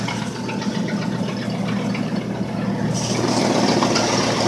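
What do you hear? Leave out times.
Ford 5.4-litre 3-valve Triton V8 idling steadily while still cold from a cold start, heard from inside the truck's cab.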